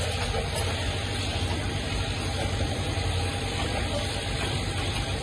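Steady low drone of a diesel locomotive engine under power as open freight wagons of a coal train roll slowly past. The engine heard is the banker locomotive pushing from the rear, since the lead locomotive has failed and is shut down.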